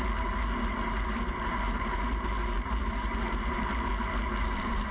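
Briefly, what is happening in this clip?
Loud, steady rush of wind buffeting a handlebar-mounted camera's microphone as a bicycle descends at speed, with tyre hiss on the wet road.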